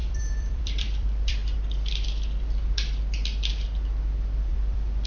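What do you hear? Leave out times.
Computer keyboard keys tapped in short, scattered runs of soft clicks with pauses between, over a low steady hum.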